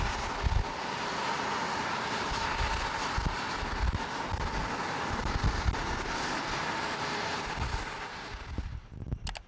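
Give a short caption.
Boeing 737 MAX jet engines at takeoff power as the airliner climbs out, a steady rushing noise with a steady whine, while wind buffets the microphone in low gusts.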